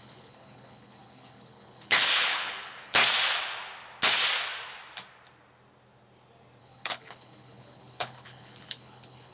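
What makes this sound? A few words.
gunshot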